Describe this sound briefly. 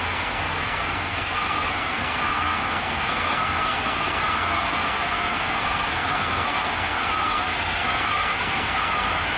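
Diesel engines of bulldozers and dump trucks running under load.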